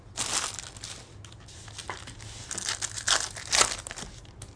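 Foil wrapper of a Topps Chrome Platinum Anniversary baseball card pack being torn open and crinkled by hand, in two spells of rustling: about half a second in, and again from about two and a half to three and a half seconds in.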